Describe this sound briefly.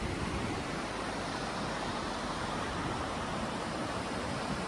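Steady rushing of whitewater rapids on the Prüm, water tumbling over boulders in a continuous loud hiss.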